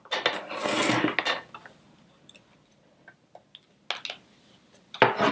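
A rotary paper trimmer's cutting head slides along its rail and cuts through laminated card, a scraping stroke of about a second and a half. Two short knocks of handling clatter follow near the end.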